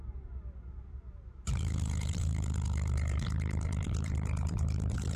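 Single DSS Ethos 15-inch subwoofer in a 3.6-cubic-foot box tuned to 29 Hz, playing deep bass in a truck cab. Just under two seconds in it jumps suddenly to loud, and the bass comes with a harsh rattling buzz across the whole range.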